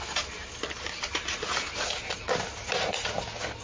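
Small packaged parts being handled on a table: scattered light clicks and taps, with two sharper clicks close together about three seconds in.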